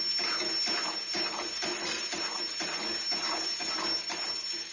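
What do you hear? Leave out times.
Metal spatula scraping and knocking against an aluminium karahi as thick, grainy semolina halwa is stirred and turned, in many short irregular strokes over a steady hiss.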